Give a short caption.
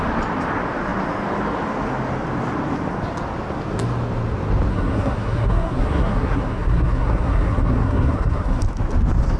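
Road traffic on a town street.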